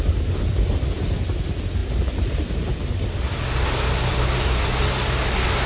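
A sailing catamaran's diesel engine running under way, a steady low hum, under wind on the microphone and water rushing past. A little over two and a half seconds in, the wind-and-water hiss gets much louder.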